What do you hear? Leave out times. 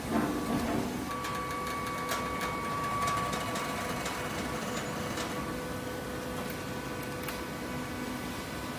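Hydraulic horizontal baler running: its pump motor gives a steady hum with a whine.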